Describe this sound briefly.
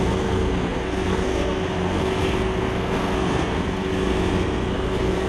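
An engine running steadily at a constant speed, with an unchanging droning note.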